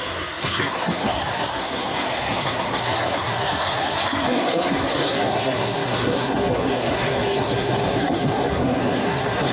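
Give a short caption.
Taiwan Railway blue-painted non-air-conditioned passenger train running on the line, heard through an open carriage window: a steady rush of wheels on rail and wind.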